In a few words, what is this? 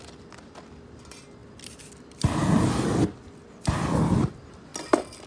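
spray can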